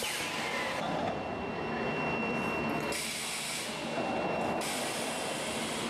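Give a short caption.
Automatic welding machine working a steel cylinder body: steady loud hissing machine noise in sections that start and stop abruptly, with short steady high whining tones now and then.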